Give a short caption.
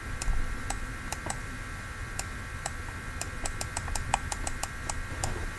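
Light, irregular clicks and taps of a stylus on a drawing tablet during handwriting, over a faint steady electrical whine.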